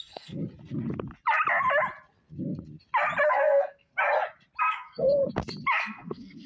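Hunting dogs barking and yelping at a paca's burrow: about six short, loud barks and yelps, with lower rough growling sounds between them.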